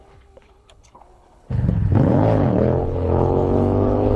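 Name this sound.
motorcycle engine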